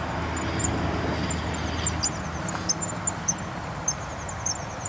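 Outdoor background of insects chirping in short high repeated notes, over a low rumble that fades out about two seconds in.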